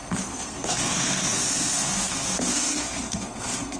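Rustling, rubbing noise as a spiked suede sneaker is handled and turned around on the surface beneath it, with a few light knocks.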